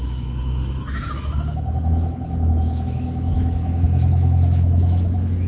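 A low engine rumble with a steady hum, growing louder about one and a half seconds in and easing off near the end, like a motor vehicle running close by.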